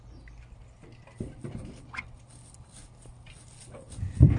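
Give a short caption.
Wet squelching and handling sounds of a raw sea cucumber's slippery body being pressed and pulled open by hand on a plastic cutting board.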